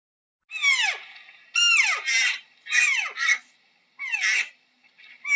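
Spotted deer calling: a run of about eight short, high squealing calls, each sliding sharply down in pitch, starting about half a second in and coming every half-second to a second.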